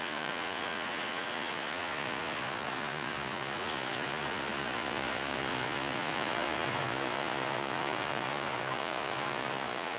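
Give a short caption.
Steady road traffic noise.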